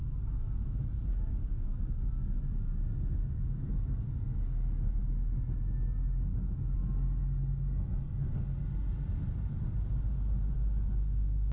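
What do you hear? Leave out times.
Tram heard from inside at the front, running on rails with a steady low rumble.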